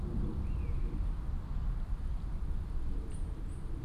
waldberg, forest with woodpecker
Inside the forest. The sound of a woodpecker working on an old trunk and a plane passing the sky
Waldberg, Wald mit Specht
Im Wald. Das Geräusch von einem Specht, der an einem alten Stamm arbeitet, und ein Flugzeug fliegt am Himmel.
Waldberg, forêt avec pivert
En forêt. Le bruit d’un pivert qui cogne contre un vieux tronc d’arbre et un avion qui vole dans le ciel.